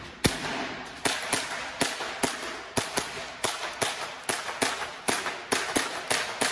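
ASG CZ P-09 green-gas blowback airsoft pistol firing a rapid string of shots, about three a second, each crack echoing in the range hall. The pistol has been overfilled with green gas, so each shot is a loud gas blast.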